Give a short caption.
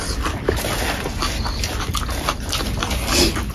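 Two people eating with their hands: biting and chewing mouthfuls of rice and side dishes, with crunches and many scattered short clicks.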